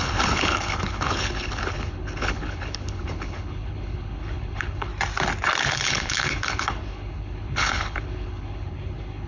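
Plastic snack bag crinkling as puffed fried-rice crackers slide out and clatter into a small ceramic dish. A few scattered clicks follow, then a loud flurry of crinkles and clicks a little past halfway, and one short crinkle near the end.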